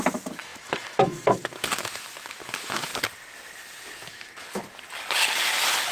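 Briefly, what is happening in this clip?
Breakfast being made on a camp tailgate kitchen: scattered clicks and knocks of utensils and gear, a fork clinking in a glass mason jar as eggs are beaten, and liquid pouring.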